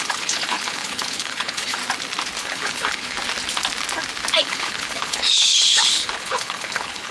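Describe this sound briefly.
Domestic chickens clucking.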